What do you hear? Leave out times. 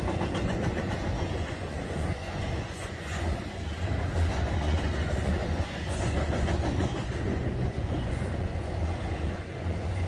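Double-stack container well cars of a freight train rolling past, their steel wheels rumbling steadily on the rails, with a faint high ring held throughout.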